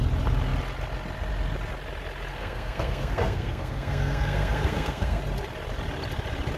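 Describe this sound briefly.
Moving vehicle's engine and road noise heard from inside with the side window open, with wind rumbling on the microphone.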